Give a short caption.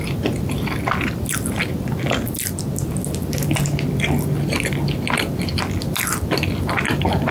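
Close-miked mouth biting and chewing crusty pastry, with many sharp, irregular crunches and crackles throughout, recorded for eating ASMR.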